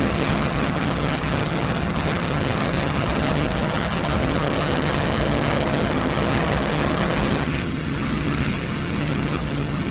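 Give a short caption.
Steady rush of heavy ocean surf breaking and churning.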